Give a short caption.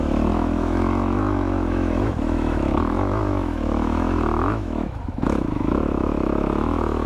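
Dirt bike engine running on the trail, its pitch rising and falling with the throttle, with some clatter and scraping.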